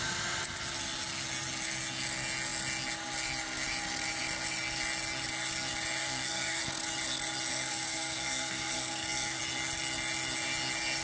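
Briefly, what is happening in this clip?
Electric angle grinder spinning up and grinding surface rust off a BMW Z3's steel sill: a steady high whine with a harsh rasp of disc on metal.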